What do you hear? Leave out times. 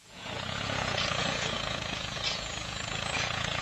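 Tractor engine running steadily.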